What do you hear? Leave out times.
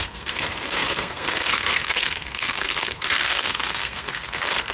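Brown kraft honeycomb wrapping paper and white tissue paper crinkling and rustling as a parcel is unwrapped by hand.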